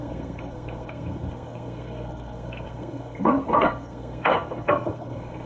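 Wire whisk stirring batter in a glass mixing bowl: faint light ticks at first, then several sharp clinks and knocks against the glass in the second half, the loudest about four seconds in.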